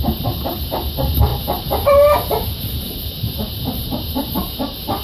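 Chickens clucking in a rapid steady run, about five or six clucks a second, with one short higher call about two seconds in.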